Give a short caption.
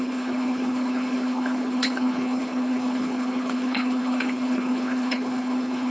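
A slotted spatula scraping and tapping against a saucepan as stewed vegetables are scooped into a bowl, giving a few short scattered clicks. Underneath runs a steady low electrical hum from a kitchen appliance.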